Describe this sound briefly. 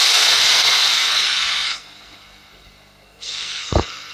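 Electric multiple unit standing at the platform, venting compressed air.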